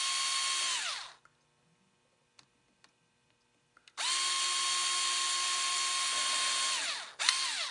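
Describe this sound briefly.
Cordless drill with a fine bit spinning into a thin wooden strip on a wooden model hull.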